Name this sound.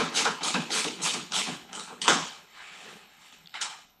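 side skirt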